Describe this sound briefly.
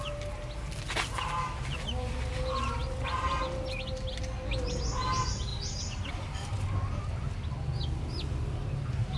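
Baby chicks peeping over and over while they feed, over a steady low hum.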